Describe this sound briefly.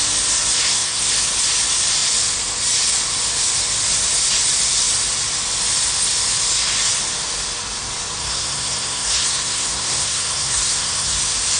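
Double-action gravity-feed airbrush spraying paint: a steady, high air hiss that rises and falls a little with each short stroke.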